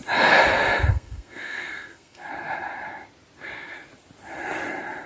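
A man breathing hard and out of breath, about a breath a second, just after hauling a big pike out through the ice hole. The first breath is the loudest.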